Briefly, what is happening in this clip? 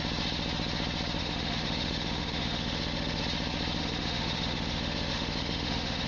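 Large table-mounted circular sawmill saw ripping jackfruit-wood timber lengthwise: a loud, steady rasp of the blade in the wood over the machine's running motor.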